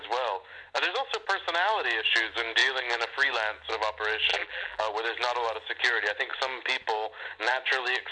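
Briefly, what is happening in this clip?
Speech only: a man talking steadily.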